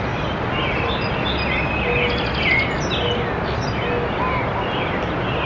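Outdoor park ambience: small birds chirping and twittering again and again over a steady low background rumble.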